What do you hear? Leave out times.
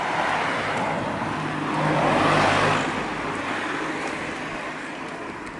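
A car passing by.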